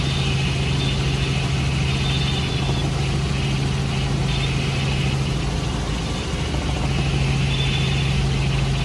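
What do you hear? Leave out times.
Light helicopter in flight heard from inside the cabin: a steady engine and rotor drone with a strong low hum.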